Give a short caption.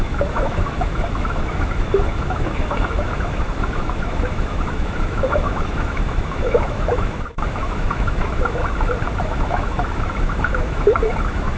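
Night forest ambience picked up by a trail camera: a steady low rush with many short scattered blips, like water trickling or small frogs calling.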